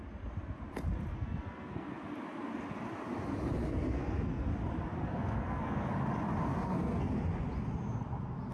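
A vehicle driving past, its sound swelling to a peak about two-thirds of the way through and then fading away.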